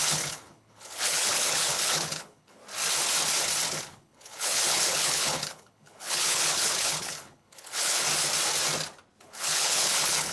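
Carriage of a KH260 bulky knitting machine with KR260 ribber being pushed back and forth across the double needle beds, knitting rows. Seven even passes, each about a second and a half long, with brief pauses between them.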